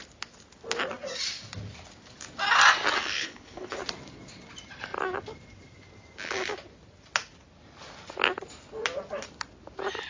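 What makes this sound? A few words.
cockatoo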